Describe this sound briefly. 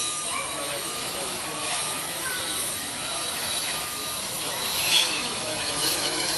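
Jet airliner engines running steadily, with people talking over them.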